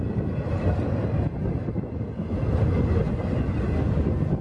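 CSX intermodal freight train's cars rolling past: a steady rumble of steel wheels on the rails.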